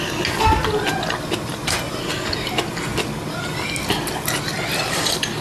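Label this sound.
eating noodles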